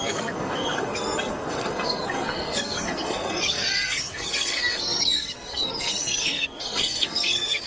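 A flock of gulls calling over and over in many short, overlapping cries as they crowd in for handouts of food.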